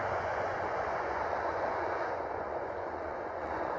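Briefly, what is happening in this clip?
Jet engines of a Boeing 747-400 airliner on its landing rollout.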